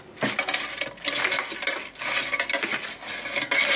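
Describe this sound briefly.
Air-fried French fries rattling and clattering against the air fryer's basket as they are tossed by hand and stirred with a wooden spatula, a dense run of irregular clicks and rustles.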